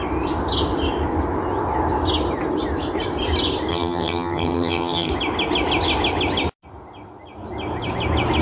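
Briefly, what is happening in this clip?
Several small songbirds chirping, with rapid trills of quickly repeated notes, over a steady low background rumble.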